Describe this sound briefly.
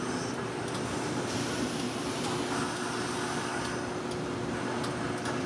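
Steady din of industrial laundry ironing machines running: a constant rushing noise with a steady hum under it and a few light clicks.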